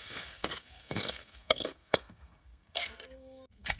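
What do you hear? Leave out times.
Chillies, shallots and solanum berries sizzling in a wok while a metal spatula stirs and scrapes them.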